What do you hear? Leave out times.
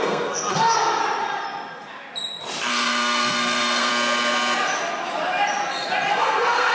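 Basketball bouncing on a hardwood gym floor amid players' shouts and short sneaker squeaks, all echoing in a large gym.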